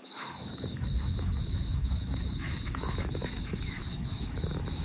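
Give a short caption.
Two rabbits nibbling an apple core held in a hand, with faint crunching clicks from their bites, against a steady high insect trill.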